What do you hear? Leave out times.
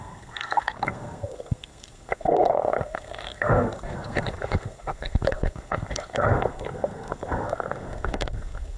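Underwater camera audio.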